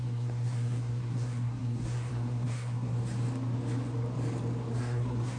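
Brush strokes through a Bengal cat's fur: soft swishes repeating about three times a second, over a steady low hum, with one small knock about halfway.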